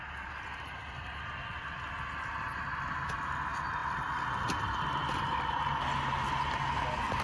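Model train running on the layout track, a steady rolling and motor noise that grows louder as the train comes closer and drops off suddenly near the end.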